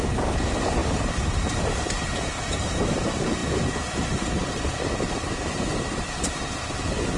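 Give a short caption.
Tractor engine running steadily as it pulls a tractor-mounted four-unit disk seeder across the field, with wind rumbling on the microphone.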